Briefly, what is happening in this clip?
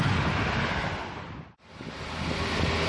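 Road traffic, with cars and motor vehicles running past, and wind rushing over a microphone carried on a moving bicycle.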